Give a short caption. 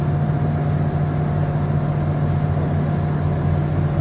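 Heavy crane diesel engines running at a steady speed during a hoist: a constant low drone with a steady whine above it.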